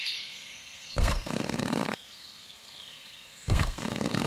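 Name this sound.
thump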